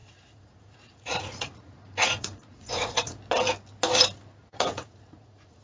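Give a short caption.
Knife knocking on a cutting board as raw pork liver is cut into pieces, scattered single strikes.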